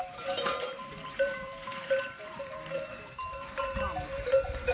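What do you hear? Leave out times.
Bells on a herd of camels at a water trough ringing in many short, overlapping tones, with occasional knocks.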